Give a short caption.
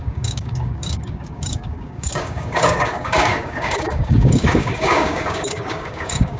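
Metal hand tools clicking and clinking against a nut and bolt as a new one is fitted on a vehicle's starter connection.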